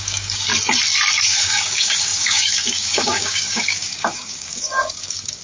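Chicken pieces deep-frying in hot oil in an aluminium kadai: a crackling sizzle, strongest in the first half and dying down toward the end, with a few clicks of a metal slotted spoon against the pan as a fried piece is lifted out.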